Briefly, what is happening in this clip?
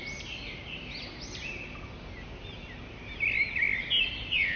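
Forest ambience: birds calling in three bouts of quick repeated notes, with scattered chirps in between.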